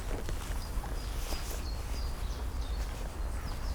Borschemich, Erkelenz, Alter Kirchweg - slow walk
Borschemich, half abandoned village, slow walk along Alter Kirchweg, trying to approach the howling dog.
(tech: SD702, DPA4060)
Erkelenz, Germany, 3 April, 14:00